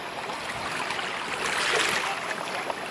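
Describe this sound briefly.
Wind and water noise over choppy open saltwater, with gusts on the microphone.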